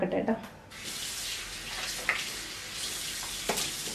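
Water running from a kitchen tap in a steady hiss, starting about a second in, with one short sharp splash or knock near the end.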